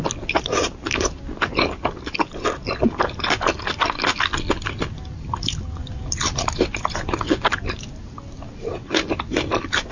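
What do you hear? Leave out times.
Close-miked eating sounds: dark-sauced noodles being slurped and chewed.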